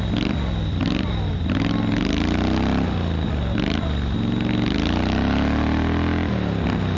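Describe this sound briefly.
Garden tractor's small engine running under load as it is driven over a snowy trail, its pitch rising and falling again and again with the throttle, amid frequent rattles and knocks from the tractor's body over the bumps.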